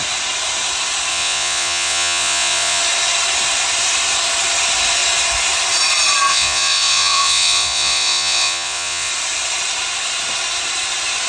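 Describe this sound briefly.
A power saw cutting stack stone, running steadily with a high grinding hiss and a faint motor whine.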